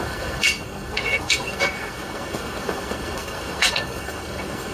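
A metal spoon clinking against a steel pot and plates as curry is dished out: a few sharp clinks with a short ring in the first two seconds and a louder one near four seconds in, over a steady background hiss.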